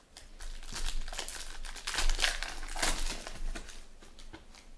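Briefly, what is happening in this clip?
Foil wrapper of a 2020 Panini Select Baseball card pack being torn open and crinkled by hand, in two spells of rustling.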